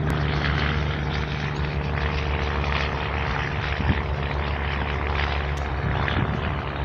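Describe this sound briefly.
An engine running steadily.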